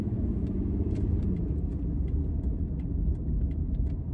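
Car driving, heard from inside the cabin: a steady low engine and road rumble, with the engine's tone easing off in the first second or two and scattered light clicks throughout.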